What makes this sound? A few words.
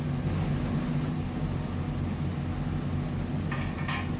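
engine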